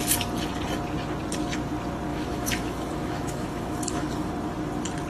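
A person slurping rice noodles from a bowl of soup just after the start, then chewing quietly, with a few short faint clicks. A faint steady hum runs underneath.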